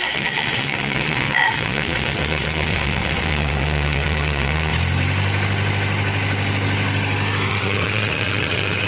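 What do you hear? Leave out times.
Kagumi Mover crawler carrier's diesel engine starting up and running, its speed stepping up and down several times. This is the test run after a new disc was fitted in its gearbox.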